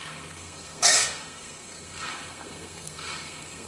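Spatula stirring a simmering fish curry in a metal pot: soft swishes about once a second, with one loud sudden scrape against the pot about a second in.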